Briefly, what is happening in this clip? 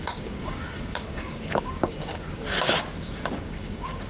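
Stiff maida-and-besan dough being kneaded and pressed by hand in a steel bowl.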